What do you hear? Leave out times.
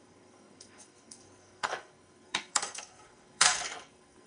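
Porcelain soup spoon clinking and scraping against a ceramic bowl of beef curry stew.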